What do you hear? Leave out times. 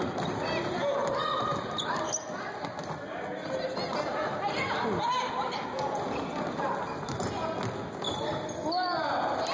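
Basketball game sounds in a large echoing gym: a basketball bouncing on the hardwood court.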